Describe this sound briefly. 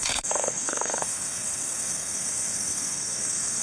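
Insects chirring in a steady, high-pitched drone.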